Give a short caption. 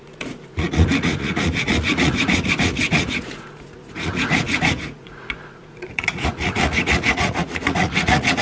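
Small hand saw cutting through the hard plastic case of a power adapter, in quick back-and-forth strokes with a few short pauses; the case has no screws, so it is being sawn open.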